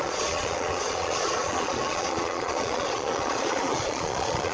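Steady whooshing rush of a hair dryer blowing air into a charcoal forge.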